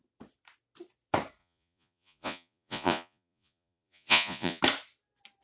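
Tarot cards being handled and laid down: a string of short, sharp card slaps and flicks at uneven intervals, the loudest few coming together a little past four seconds in.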